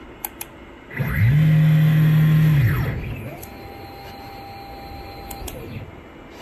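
Axis motors of a home-built CNC router, driven by a Centroid Acorn controller, whining as the gantry makes a rapid move: the pitch ramps up, holds for about a second and a half, and ramps back down. A quieter, higher steady whine from a second, slower move follows for about two and a half seconds, and a couple of sharp clicks come just before the first move.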